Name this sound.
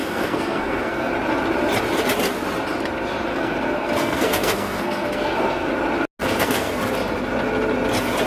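multihead weigher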